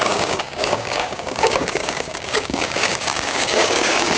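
Latex modelling balloons rubbing against each other and against the hands as a black 160 balloon is tied off and worked into a balloon figure: continuous scratchy rubbing with many small quick clicks.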